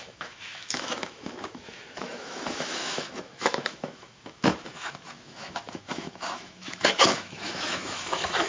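Cardboard boxes handled on a wooden tabletop: a box slid across the table and its lid pulled open, with scraping and rustling of cardboard and several sharp knocks, the loudest about six and a half seconds in.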